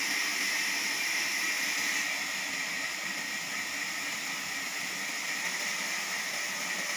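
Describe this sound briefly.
Large horizontal band sawmill blade cutting through a big log, a steady high hissing whine of the blade in the wood that shifts slightly in level a few times.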